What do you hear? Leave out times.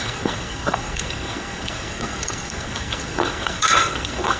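Crunchy chewing and biting of spicy green papaya salad and raw vegetables: many sharp, irregular crunches.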